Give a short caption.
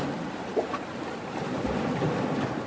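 Ocean surf: waves breaking and washing in.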